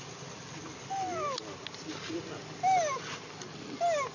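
Baby monkey crying: three short cries, each falling in pitch, at intervals of one to two seconds, with a single sharp click between the first two.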